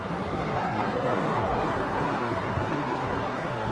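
Steady road traffic noise from the street below, a constant rushing hum, kind of loud.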